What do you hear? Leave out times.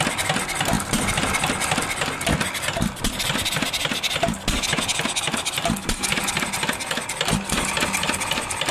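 Bluffton Ideal 3/4 hp hit-and-miss engine running, a fast, regular clatter of beats from the engine and its valve gear.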